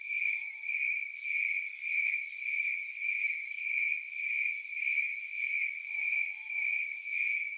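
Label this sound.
cricket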